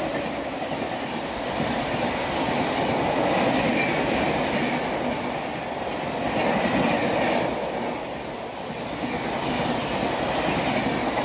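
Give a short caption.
Passenger train coaches running past a platform at speed.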